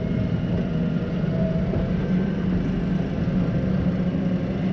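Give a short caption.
Claas Arion tractor's diesel engine running steadily as it tows a muck spreader, heard from right behind the tractor's hitch.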